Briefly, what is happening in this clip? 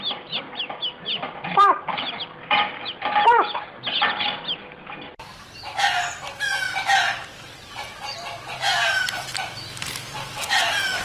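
A cluster of mallard ducklings peeping continuously in quick, short, falling chirps.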